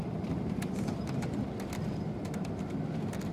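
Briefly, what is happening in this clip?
Steady engine and road drone of a moving coach heard from inside the cabin, with scattered faint clicks.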